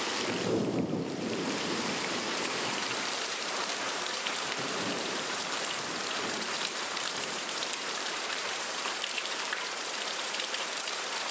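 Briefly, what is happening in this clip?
Heavy rain pouring steadily onto paving, a rubber mat and puddles in a thunderstorm.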